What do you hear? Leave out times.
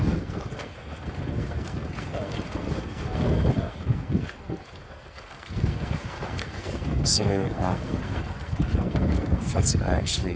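Wind buffeting an outdoor microphone over open water: an unsteady low rumble that swells and fades, with faint voices in the distance now and then.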